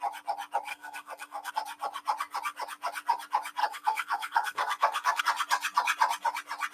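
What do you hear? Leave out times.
A spoon scraping quickly round a stainless steel mesh strainer, pressing wet blended green juice pulp through the mesh.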